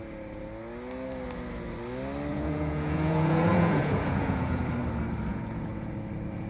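Snowmobile engine running as it rides past, its pitch wavering with the throttle. It is loudest about three and a half seconds in as it goes by, then drops in pitch and fades as it moves away.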